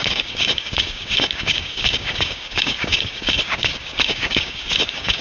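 A runner's footsteps striking the path in a steady running rhythm, about three steps a second.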